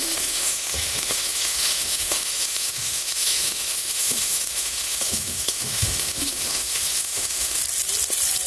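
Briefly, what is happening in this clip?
Lentil-batter pumpkin-flower fritters frying in hot oil in a steel kadai: a steady sizzle, with a few short knocks of a steel spatula turning them.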